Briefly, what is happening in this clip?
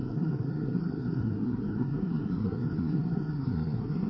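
A ferry's engine running with a steady low drone.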